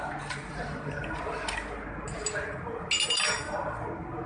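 Metal hand tools clinking against an engine's rocker arms during a valve-clearance adjustment, with a quick cluster of sharp clinks about three seconds in.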